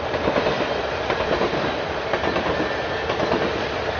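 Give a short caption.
Loaded freight train of covered grain hopper cars rolling past, wheels clicking steadily over the rail joints.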